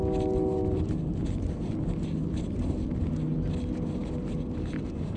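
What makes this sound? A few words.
horn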